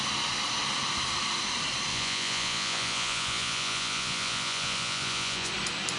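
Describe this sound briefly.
Steady hissing of red-hot steel being quenched in a can of oil.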